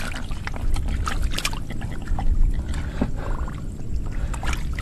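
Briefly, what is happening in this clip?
Hands splashing and sloshing in shallow muddy water while feeling for fish.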